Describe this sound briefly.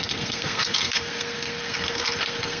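Hand aviation snips cutting thin aluminium sheet: irregular spells of crisp snipping clicks and crunches, with the loose sheet rattling as it is handled and turned.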